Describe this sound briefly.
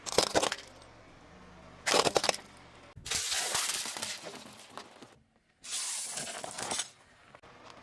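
A car tyre slowly rolling over and crushing small objects, among them a clear plastic cup, in a string of separate crushes. Each gives a short burst of cracking and crunching, with quieter gaps between.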